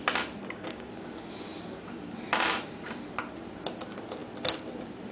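Plastic pieces of a 4x4 Rubik's cube clicking and scraping as they are pressed into place on the cube's core: scattered sharp clicks, the loudest about two and a half seconds in, with smaller ticks between.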